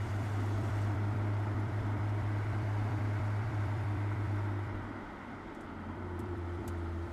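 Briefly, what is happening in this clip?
Mercedes-Benz E-Class Coupé engine running as the car drives.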